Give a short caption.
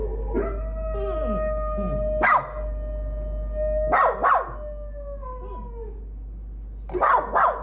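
Pet dogs howling in long, drawn-out notes, broken by sharp barks.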